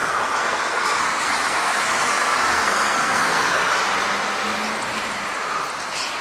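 Road traffic noise: a motor vehicle passing, its tyre and engine noise swelling to a peak about halfway through and then fading.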